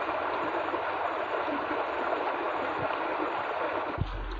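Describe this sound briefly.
Shallow rocky stream babbling steadily over stones and pebbles.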